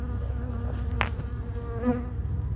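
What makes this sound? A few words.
bumblebee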